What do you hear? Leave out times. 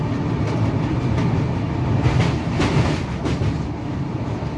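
Uday Express passenger train running over a steel truss river bridge, heard from on board.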